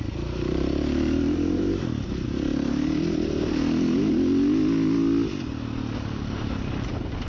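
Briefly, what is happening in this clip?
Enduro dirt bike engine heard from on board the moving bike, running steadily with the revs rising and falling repeatedly as the throttle is worked on a rough dirt track, strongest in two stretches of revving.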